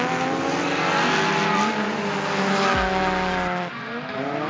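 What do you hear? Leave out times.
Two drift cars sliding in tandem, engines revving up and down again and again with tyres squealing and skidding as they hold the slide.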